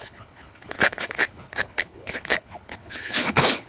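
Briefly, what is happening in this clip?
A person drinking from a plastic water bottle: a quick run of short clicks and crackles.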